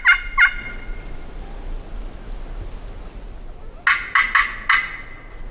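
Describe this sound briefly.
Hen-turkey yelps on a hunter's turkey call: a run of eight yelps.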